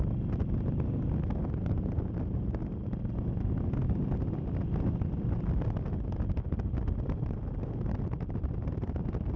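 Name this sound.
motorcycle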